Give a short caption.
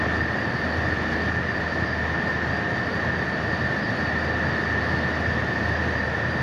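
Extrusion lamination line for woven fabric running: steady industrial machine noise of rollers and drives with a continuous high whine.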